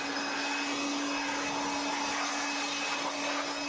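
A high-speed electric motor, like that of a power tool or blower, running steadily with a constant whine over a rushing hiss.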